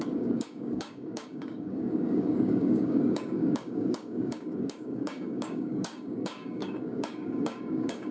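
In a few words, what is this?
hammer on anvil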